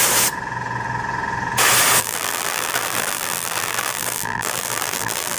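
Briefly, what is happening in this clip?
A 0.2 mm dual-action gravity-feed airbrush spraying paint in on-and-off bursts of hiss.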